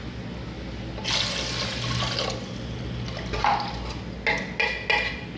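Water poured into an aluminium pressure cooker of sautéed rice, splashing and hissing about a second in. From near the middle, a wooden spoon stirs the rice and knocks repeatedly against the pot's sides.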